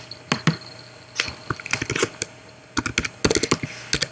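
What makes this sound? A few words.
clicking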